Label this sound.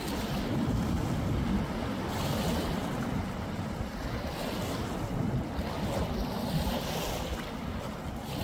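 lake waves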